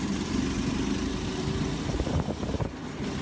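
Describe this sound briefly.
Go-kart's small single-cylinder gas engine running as the kart drives along, its pitch rising and falling as it speeds up and slows.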